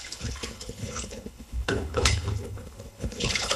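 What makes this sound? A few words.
washing grain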